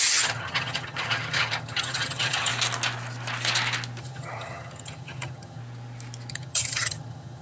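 Clear plastic protective wrap being pulled off a laptop lid: a loud plastic rustle at the start, then crinkling and crackling as the plastic is handled for a few more seconds, and a short rustle again about six and a half seconds in.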